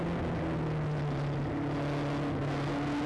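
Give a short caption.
Spec Racer Ford's engine heard from the open cockpit, running very loud at high revs, its pitch climbing under acceleration.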